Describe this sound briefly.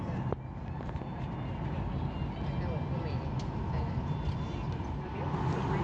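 Steady cabin noise inside a parked Boeing 737-800: a low rumbling hum of the air supply with a faint steady whine, scattered with small clicks and paper rustles as the seat-pocket safety card is handled.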